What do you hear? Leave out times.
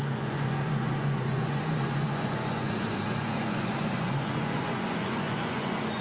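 Several heavy diesel engines of classic earthmoving machines working at once.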